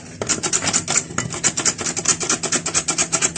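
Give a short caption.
Hand-operated metal flour sifter being worked over a bowl, its wire agitator rasping against the mesh in a rapid, even rhythm as flour is sifted.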